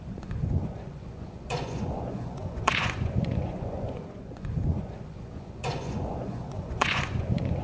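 Baseball bat hitting a pitched ball twice, about four seconds apart: two sharp, loud cracks, each about a second after a shorter, softer rushing sound. A low rumble of wind on the microphone runs underneath.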